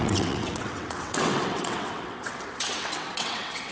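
Table tennis ball being struck back and forth in a rally: sharp clicks of bats and table bounces, the main strokes about a second and a half apart, each echoing in a large hall.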